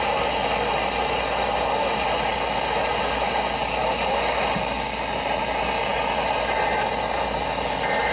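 Weather alert radio's small speaker giving steady crackling static with no voice over it.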